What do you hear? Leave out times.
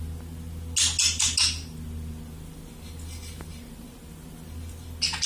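Pet budgerigar repeating a newly learnt mimicked sound.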